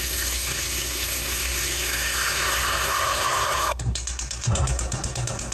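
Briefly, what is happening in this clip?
Tap water running into a bathroom sink, splashing unevenly as a face is washed.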